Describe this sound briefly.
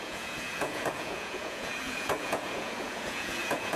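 KTX-I high-speed trainset rolling slowly past.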